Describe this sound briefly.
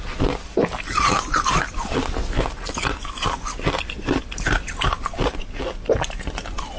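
A person biting and chewing hard-frozen ice right at the microphones: many sharp crunches and cracks in quick succession as the ice breaks between the teeth.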